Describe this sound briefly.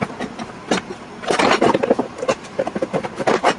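Irregular clicks, taps and light rattles of small metal parts and hand tools being handled, coming in clusters with brief pauses between them.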